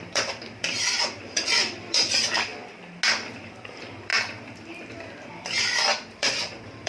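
Steel ladle stirring a thick masala gravy in a metal kadhai: scraping along the pan's sides, with sharp clinks against the metal at irregular intervals, about once a second.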